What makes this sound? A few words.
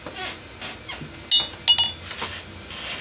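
art supplies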